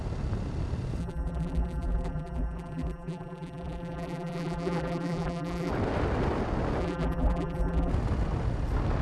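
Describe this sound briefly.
Motorcycle riding at road speed, its engine and tyres running under heavy wind rush on the microphone, the noise swelling and easing with no clear pitch.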